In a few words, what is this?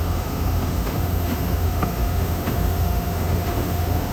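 rumble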